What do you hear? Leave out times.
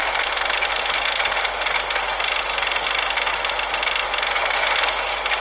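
Steady rushing noise of a car travelling along a road, heard from inside.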